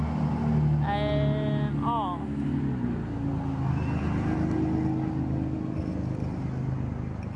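A motor vehicle's engine running with a steady low rumble, its pitch dropping and settling about two and a half seconds in.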